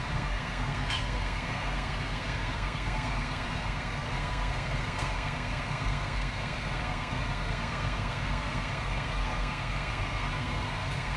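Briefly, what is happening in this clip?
Commercial wok stove running: a steady, even noise with a deep rumble, from the gas burner and kitchen ventilation, with a few faint clicks.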